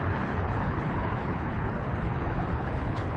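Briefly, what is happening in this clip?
Pickup truck engine running steadily close by, with a low hum under an even noise.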